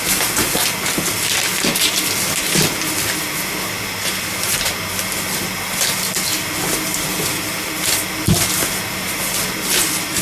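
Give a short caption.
Hands handling and unfolding a new white shirt over plastic packaging: soft rustling and crinkling with scattered small clicks over a faint steady hum.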